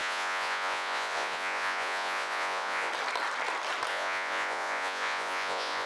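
Audience applauding: many hands clapping, steady and even.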